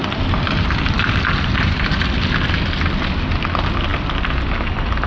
Sound effects > Vehicles
fiat punto
Car, field-recording, Tampere